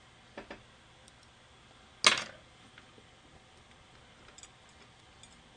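Cloth-wrapped tweezers working against the metal gears and cams of a typewriter's carrier mechanism: two faint clicks about half a second in, then a louder, brief metallic scrape a little after two seconds.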